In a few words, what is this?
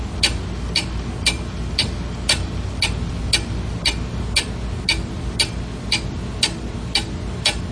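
clock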